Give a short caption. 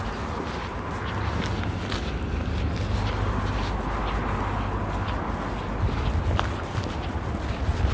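Outdoor street noise picked up by a hand-held phone while walking: a steady low rumble of wind on the microphone, with traffic in the background.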